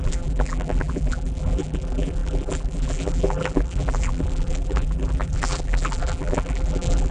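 Close-miked chewing of a soft cream-filled bun, with many small wet mouth clicks scattered through.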